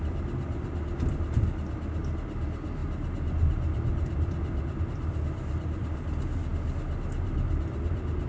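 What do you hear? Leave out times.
Steady low rumble of a car running, heard inside the cabin.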